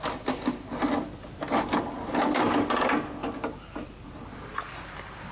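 Clicks and rattling clatter from a video cassette player being worked by hand, densest and loudest a little after two seconds in.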